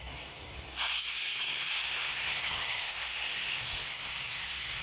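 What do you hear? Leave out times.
British Railways 34081, a Bulleid Battle of Britain class steam locomotive, venting steam.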